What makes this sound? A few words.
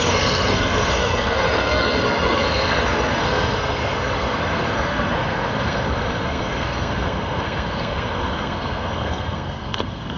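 train horn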